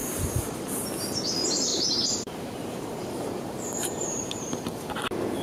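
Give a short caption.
Outdoor forest ambience with small birds chirping.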